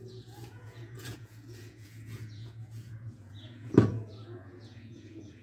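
Digging and scraping in dry, loose soil with a small metal blade and bare hands, a run of short gritty scrapes, with one sharp loud knock about three and a half seconds in. A steady low hum runs underneath.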